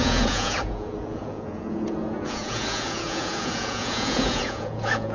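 Power drill driving a fastener through the mounting bracket into the solar panel frame, running in two spells: the first stops about half a second in, and the second runs for about two seconds from around the middle.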